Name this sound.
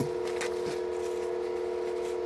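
fork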